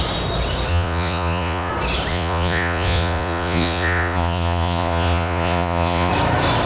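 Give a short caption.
Small birds chirping and calling again and again over a steady low background rumble.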